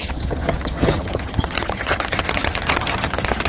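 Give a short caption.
Light rain pattering: a dense, even scatter of small drop ticks.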